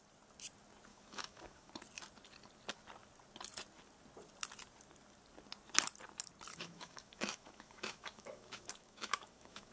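A person chewing and biting through a crunchy mouthful of ramen noodles with dill pickle slices and shredded carrot. Irregular crisp crunches come at uneven intervals, clustered a little after the middle.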